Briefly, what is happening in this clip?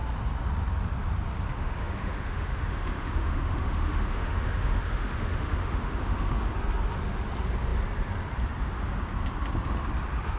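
Road traffic noise: a steady low rumble, with vehicles swelling and fading past several times.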